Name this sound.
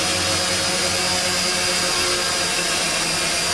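drone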